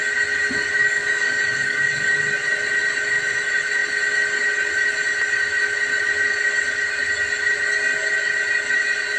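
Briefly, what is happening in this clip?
A steady high-pitched whine made of several held tones.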